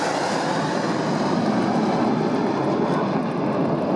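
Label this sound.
jet aircraft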